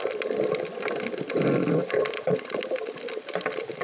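Underwater reef ambience: scattered sharp clicks and crackles over a steady wash of water noise. About one and a half seconds in there is a louder gurgling rush of water that lasts about a second.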